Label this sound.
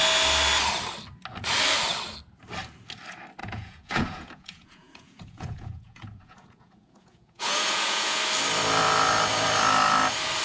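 belt sharpener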